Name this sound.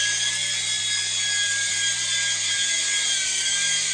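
RC helicopter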